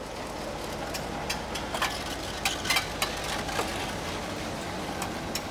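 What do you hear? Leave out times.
General Motors-built Sri Lanka Railways Class M2 diesel-electric locomotive running light past at close range, its engine and running gear rumbling with sharp clicks of the wheels over the rail joints.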